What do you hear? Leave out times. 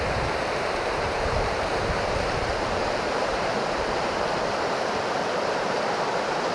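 River water rushing over a shallow, stony stretch: a steady, even rush, with low wind rumble on the microphone now and then.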